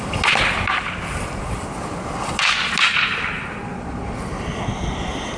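Short staffs clacking together in a sparring exchange: three quick sharp strikes about half a second in, then two more a couple of seconds later.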